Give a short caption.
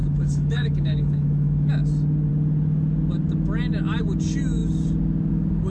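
Car engine heard from inside the cabin while driving.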